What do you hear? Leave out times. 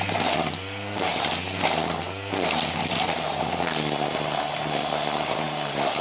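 Brush cutter's small engine running and revving up and down in repeated throttle surges.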